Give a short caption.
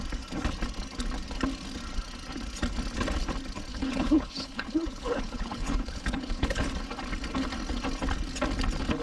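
Downhill mountain bike descending a rocky dirt trail.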